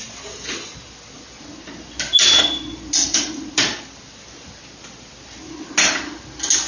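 Small metal clicks and taps from hand tools and wire being worked against a wall receptacle's terminals, a handful scattered through near silence, the loudest about two and a half seconds in with a brief metallic ring.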